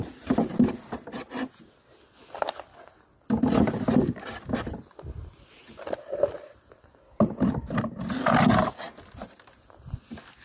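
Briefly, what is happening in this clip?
Irregular knocks, scrapes and rustles of Mini Plus beehive parts being handled: comb frames, wooden cover boards and a foil-covered insulation board set and slid into place on the polystyrene hive boxes.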